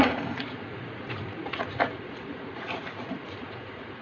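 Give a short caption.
A metal spoon stirring chicken and vegetables in a metal kadai, with scattered scrapes and clinks against the pan.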